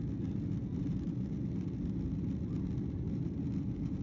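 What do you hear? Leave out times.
Engine and airflow noise inside the cabin of a Boeing 737-900 at takeoff thrust from its CFM56-7B turbofans: a steady low roar as the jet leaves the runway and climbs.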